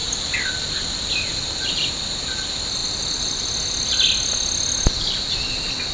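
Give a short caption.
Insects, crickets by their sound, trilling steadily at two high pitches.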